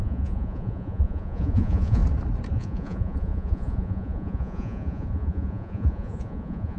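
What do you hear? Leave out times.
Road and engine noise of a moving car heard from inside the cabin.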